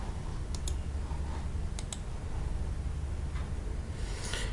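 A few sharp computer mouse clicks, including a quick pair about two seconds in, over a low steady room hum.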